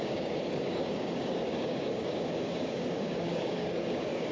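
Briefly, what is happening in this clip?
Class 66 diesel freight locomotive and its two-stroke V12 engine approaching and passing, a steady engine hum growing louder.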